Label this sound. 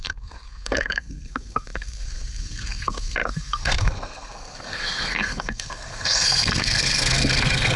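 water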